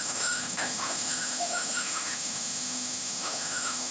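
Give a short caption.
Potato chunks sizzling as they shallow-fry in hot oil in an aluminium kadai, turned with a metal spatula.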